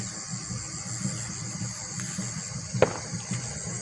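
Insects chirring steadily at a high pitch with a fast, even pulse, with a single sharp click about three seconds in.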